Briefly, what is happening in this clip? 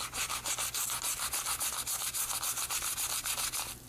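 Toothbrush scrubbing lead and carbon fouling off a foam-soaked aluminum rimfire suppressor part in rapid back-and-forth strokes.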